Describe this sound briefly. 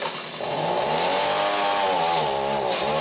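Small two-stroke engine of a handheld leaf blower starting up.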